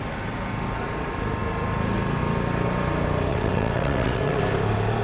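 An engine running steadily with a low hum that grows louder about one and a half seconds in, over street noise.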